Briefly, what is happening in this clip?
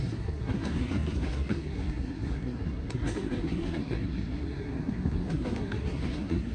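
Freight train cars rolling past, a steady rumble with the clatter of wheels over the rails.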